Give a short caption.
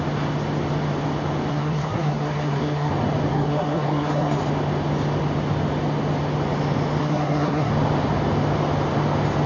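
A steady mechanical hum: a constant low drone under an even rushing noise that does not change.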